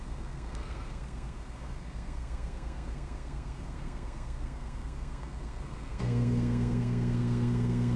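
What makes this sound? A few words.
machine hum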